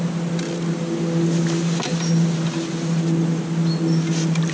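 Steady low motor hum, with a single sharp click about two seconds in.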